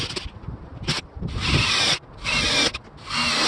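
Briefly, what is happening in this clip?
Cordless drill boring through the van's sheet-metal roof.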